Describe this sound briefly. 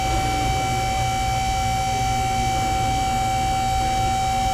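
Steady mechanical whine on one unchanging pitch with its overtones, over a low hum, with a few faint knocks now and then.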